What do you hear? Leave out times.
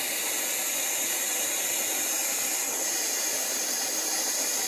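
Blowtorch flame hissing steadily as it heats a copper pipe assembly to melt solder into the joints.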